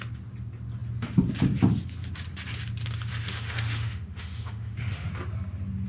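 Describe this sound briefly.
Thin pages of a large Bible being leafed through and turned by hand: a run of short papery crackles and flips, over a low steady hum.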